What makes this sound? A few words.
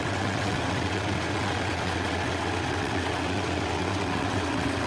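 combine harvester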